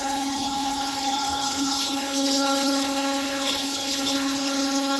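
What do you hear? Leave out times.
CNC router spindle running with a steady high-pitched whine as its small end mill cuts grooves into a wooden board.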